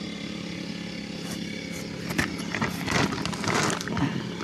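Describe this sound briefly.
Handling noise: a sharp click.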